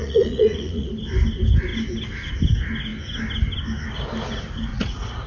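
Riverside wildlife calls: a fast, even pulsing high call running on throughout, with a quick run of lower repeated calls, about four a second, at the start. A few low thumps from handling come in between.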